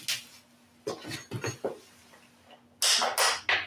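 Hands working on an unboxed e-bike: a click, a few light knocks, then a loud rustling scrape about three seconds in, over a faint steady hum.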